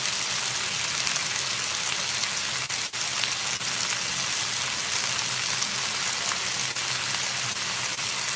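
Chunks of beef searing in a skillet on high heat (set to 400), sizzling steadily, with a few faint pops and a brief dip in the sizzle about two and a half seconds in.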